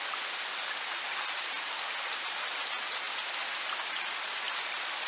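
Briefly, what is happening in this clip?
Light rain falling, a steady even hiss of drops that does not change.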